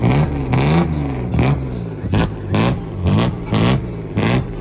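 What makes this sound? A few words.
car engine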